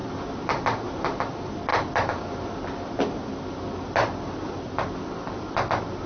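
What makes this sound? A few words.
chalk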